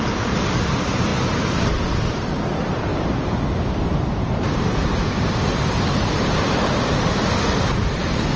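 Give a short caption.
Ocean surf breaking and washing up the beach, with wind buffeting the microphone. The sound changes abruptly several times.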